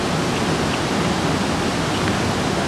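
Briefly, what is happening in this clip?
Steady rush of flowing water in a spring-fed bathing pool.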